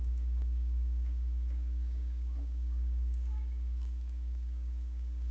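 Steady low electrical hum with a couple of higher steady overtones, and a few faint clicks scattered through it.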